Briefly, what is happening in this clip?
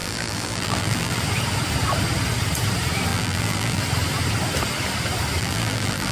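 Ducks quacking in short, scattered calls over a low steady rumble.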